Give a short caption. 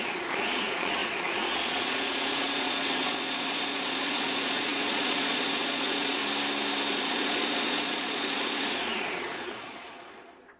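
Countertop blender pureeing roasted tomatoes and peppers into salsa. The motor gives a few short pulses, each rising and falling in pitch.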